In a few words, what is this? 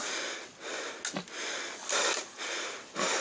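breathing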